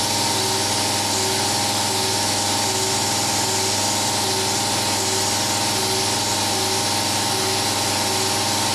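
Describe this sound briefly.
1995 Haas VF-3 CNC vertical mill cutting: the spindle runs at steady speed as a small end mill pockets slots into a metal fixture block.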